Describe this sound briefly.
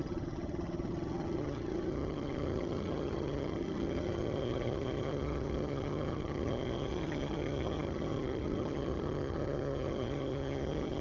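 Single-cylinder four-stroke dual-sport motorcycle engine running steadily under load, pulling up a steepening off-road trail.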